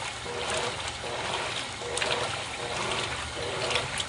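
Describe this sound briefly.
Colormaq 15 kg top-loading washing machine agitating a load of jeans in low water on its turbo wash cycle: the water sloshes and churns, swelling and easing in gentle waves with the agitator's strokes.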